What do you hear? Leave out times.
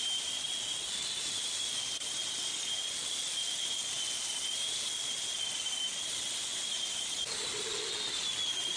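Angle grinder with a sanding disc running against a large turned wooden piece: a high, steady whine that wavers slightly in pitch, over the hiss of abrasive on wood. It breaks off briefly a few times.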